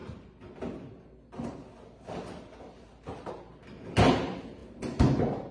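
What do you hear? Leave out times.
A cardboard ice-cream bar box being handled and a bar's plastic wrapper crinkled and torn open, with several sharp knocks against the counter.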